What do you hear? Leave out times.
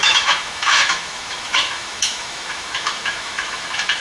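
Light metallic clicks and clinks from hands working on a rear disc brake rotor and hub.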